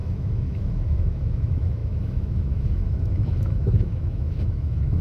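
Steady low rumble of a car driving on a snow-covered road, heard from inside the cabin.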